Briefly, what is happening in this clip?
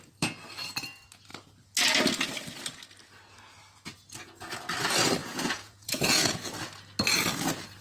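A metal tool scraping and knocking through charcoal embers and ash in a clay pit oven, raking the coals over a loaf, with irregular scrapes and clinks of the coals.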